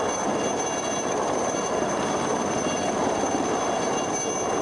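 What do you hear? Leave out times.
Turbine helicopter running steadily in flight: a constant high whine over dense rushing rotor and engine noise.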